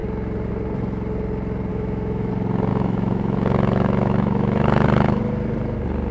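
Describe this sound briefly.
A Honda Africa Twin 1100's parallel-twin engine running through its stock exhaust while riding. The engine note steps up and down in pitch several times as the DCT gearbox changes gear.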